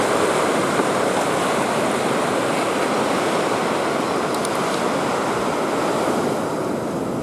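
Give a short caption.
Ocean surf.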